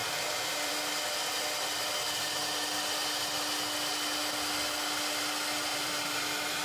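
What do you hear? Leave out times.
Spindle of a 4-axis swinging-head CNC router running steadily while it carves a white foam block: one steady whine over the hiss of the cutting.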